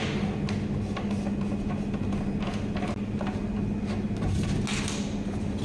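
A sheet of paper being handled and flexed: scattered soft rustles and light taps, busiest about four and a half seconds in, over a steady low hum.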